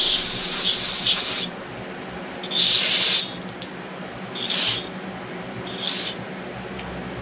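Aerosol can of carb and manifold cleaner spraying through its straw into the ports of a chainsaw carburetor: one long hissing spray of nearly two seconds, then three short bursts.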